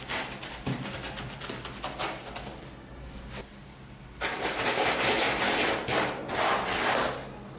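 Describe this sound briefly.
Hands pressing and rubbing loose coconut fibre onto a foam surface, giving scratchy rustling in irregular bursts.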